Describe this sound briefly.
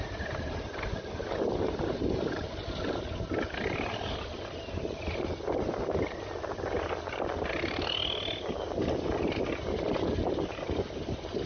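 Harbour ambience of fishing boats.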